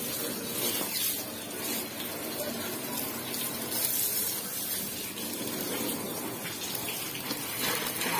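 Water from a garden hose spraying and splattering onto a tractor's painted metal bodywork and loader frame: a steady hiss and splash of water on metal.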